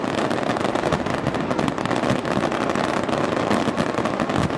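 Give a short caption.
Fireworks and firecrackers going off in a dense, unbroken crackle of overlapping bangs, with a few deeper booms.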